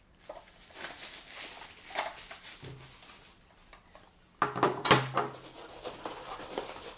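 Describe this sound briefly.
Packaging wrap rustling and crinkling as it is pulled off a smart lock keypad and crumpled by hand, in irregular handling noises.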